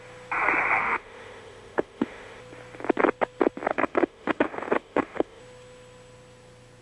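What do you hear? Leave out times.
Crackling radio static and sharp clicks on the shuttle's air-to-ground communications loop, over a faint steady hum.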